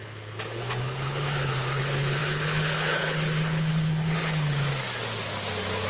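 Competition 4x4 truck's engine revving as it drives through a creek crossing, the pitch rising about a second in, holding, then dropping back, with water spraying from the wheels. A high whine falls steadily in pitch near the end.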